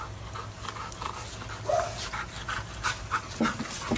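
A dog panting quickly in short, even breaths, about three to four a second, with a sharp knock near the end that is the loudest sound.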